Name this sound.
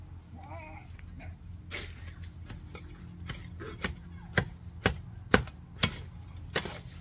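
knocking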